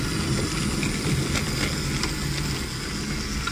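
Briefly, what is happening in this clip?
Battery-powered wooden toy train running along wooden track: a steady low rumble of motor and wheels, with a few faint clicks.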